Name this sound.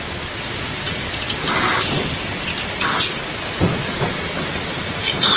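air blow gun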